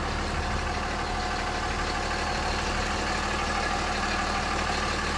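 5.9L Cummins inline-six turbo-diesel of a 2006 Dodge Ram 2500 idling steadily, heard from inside the cab as an even hum.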